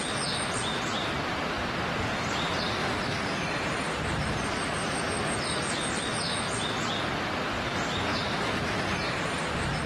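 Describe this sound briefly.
Forest ambience: small birds singing high, thin trills and short chirps again and again over a steady hiss.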